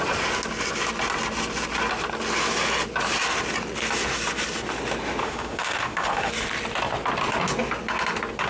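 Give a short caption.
A rag rubbing over the hard plastic body of a 1983 G.I. Joe Skystriker toy jet as it is wiped down with baby oil, with frequent small clicks and knocks as the toy is handled and shifted on the bench.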